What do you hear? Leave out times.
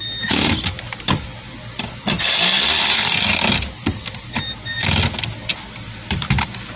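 Cordless electric ratchet running in bursts, driving 7 mm screws into the lower dash panel: about seven runs.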